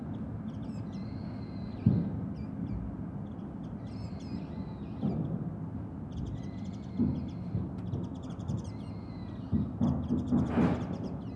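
Carpenters' hammer blows on timber framing, a few scattered strikes with a loud one about two seconds in and a quick run of blows near the end, over a steady low rumble. Birds call repeatedly in short bouts throughout.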